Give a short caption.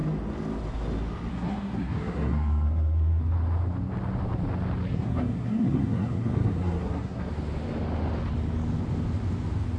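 Boat motor running steadily under way, with wind buffeting the microphone and water noise.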